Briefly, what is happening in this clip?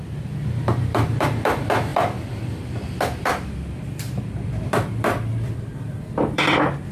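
Two small mallets tapping a pine board down into a wooden frame: short runs of quick, sharp knocks, repeated several times.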